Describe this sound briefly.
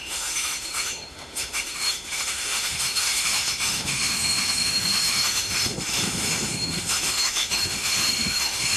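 DR class 112 (V 100) diesel-hydraulic locomotive hauling old goods wagons slowly past at close range. Steady high-pitched wheel squeal and clicking wheels run throughout.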